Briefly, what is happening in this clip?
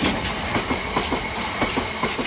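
Freight train of open box wagons rolling past at close range, the wheels clicking and knocking over the rail joints.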